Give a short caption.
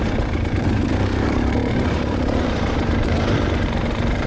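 Enduro dirt bike engine running as it is ridden slowly over a muddy, rutted forest trail, the throttle opening and closing.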